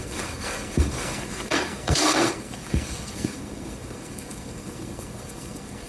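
Plastic dough scraper cutting through dough and tapping on a silicone baking mat: a few soft taps about a second apart, with a brief scraping rustle about two seconds in.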